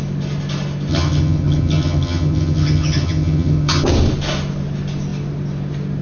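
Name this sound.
knock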